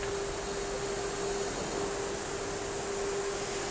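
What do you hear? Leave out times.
A fan-type machine running steadily.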